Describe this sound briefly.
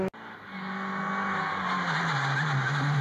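Rally cars at full stage pace, one after another, engines revving hard. The pitch climbs and drops as the drivers change gear, falling sharply where they lift off for corners.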